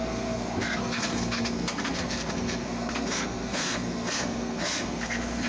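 SMT placement machine with a stacked tube feeder running: a steady hum with short hissy bursts coming irregularly, several a second, from about half a second in.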